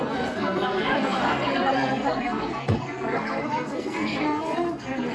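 Many children and adults chattering at once, voices overlapping, with one sharp knock about two and a half seconds in.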